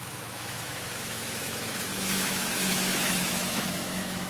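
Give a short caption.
An SUV driving past on a snow-covered street.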